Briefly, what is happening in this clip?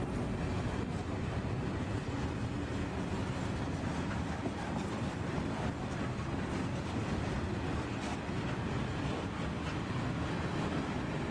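ST44 diesel locomotive (a Kolomna two-stroke V12 diesel) running as it approaches and passes, hauling a train of loaded open wagons.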